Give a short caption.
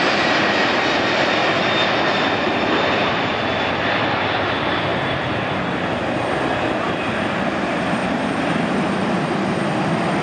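Boeing 767-300 freighter's twin General Electric CF6-80C2 turbofans spooling up to takeoff thrust.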